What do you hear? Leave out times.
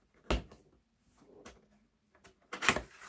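Cardboard box being handled and opened.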